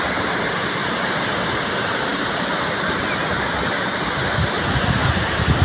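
Waterfall pouring into a rock pool, a steady even rush of water, with a few low thumps near the end.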